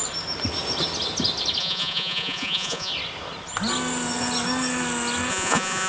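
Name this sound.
electric motor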